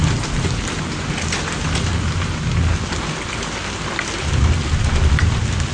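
Steady rain falling, with scattered louder drops striking close by and a low rumble of distant thunder that swells twice.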